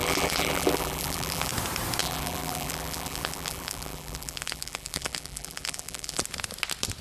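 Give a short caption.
Wood fire burning in a small FireHiking tent stove, crackling with sharp, irregular snaps and pops.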